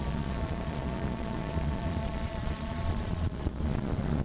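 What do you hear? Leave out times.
Multirotor drone's electric motors and propellers heard from the onboard camera.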